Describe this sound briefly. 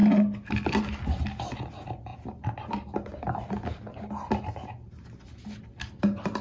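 A dog nosing and pawing a hard plastic blender bottle across carpet: scattered clicks and knocks of the bottle, with the last couple of food pellets rattling inside, and the dog panting.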